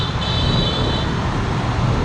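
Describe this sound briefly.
Steady, loud rushing noise of travelling with traffic, wind and road or engine noise blended together.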